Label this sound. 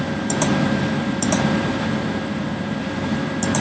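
computer mouse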